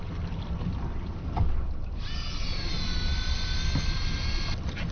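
Electric fishing reel's motor whining as it winds in line: a high-pitched whine that starts about two seconds in, holds steady for about two and a half seconds and cuts off suddenly. A low steady rumble of wind and the boat runs underneath.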